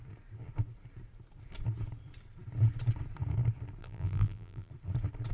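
Irregular footsteps crunching on loose gravel, with dull knocks and bumps, louder in the second half; no engine is running.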